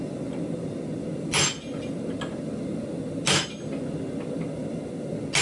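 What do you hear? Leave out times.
Hand hammer striking a blacksmith's cutter held against red-hot steel in a vise, cutting a line into the hot metal.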